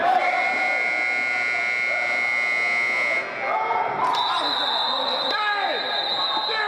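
Two long, steady high-pitched signal tones, a lower one starting about half a second in and lasting about three seconds, then a higher one for about three seconds, over voices shouting and talking in a large echoing indoor hall.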